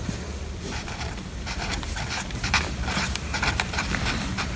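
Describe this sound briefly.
Felt-tip marker writing on paper: faint, scratchy pen strokes as a word is written out.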